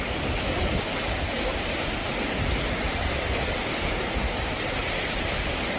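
Steady rush of a fast-flowing river, with wind buffeting the microphone.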